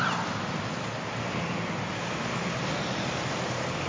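Road traffic on a city street: a lorry and cars driving past with a steady engine rumble, and the tail of a wailing siren fading in the first moment.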